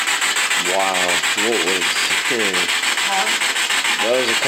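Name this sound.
hiss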